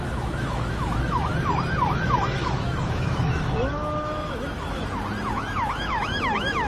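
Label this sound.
siren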